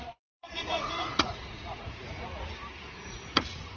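Two sharp impacts, about two seconds apart, over faint voices, after a brief dropout of the sound near the start.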